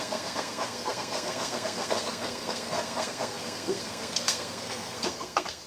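Handheld butane torch hissing steadily as it is passed over wet acrylic pour paint, the usual way of bringing up silicone cells and popping bubbles. A few sharp clicks come near the end, and the hiss stops about five and a half seconds in.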